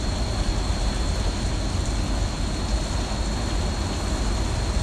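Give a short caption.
Heavy rain falling, a steady even hiss with no thunderclap, with a thin steady high-pitched tone running beneath it.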